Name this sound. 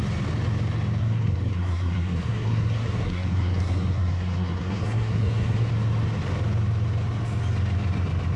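freight train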